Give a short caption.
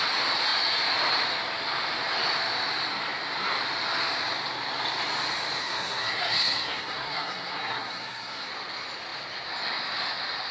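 Heavy truck's diesel engine passing close.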